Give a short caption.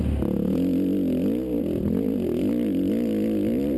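Honda CRF450R dirt bike's single-cylinder four-stroke engine under way, its pitch repeatedly rising and falling with the throttle and gear changes.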